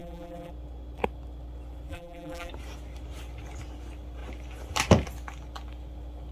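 A dog chewing and mouthing a pair of plastic over-ear headphones: faint clicks and scrapes of teeth on plastic, a sharp knock about a second in, and a louder double knock about five seconds in as the headphones are jostled.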